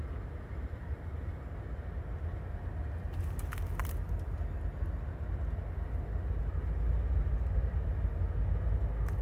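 Low, steady rumble of diesel locomotives running in the rail yard, growing slightly louder, with a few sharp clicks about three and a half seconds in.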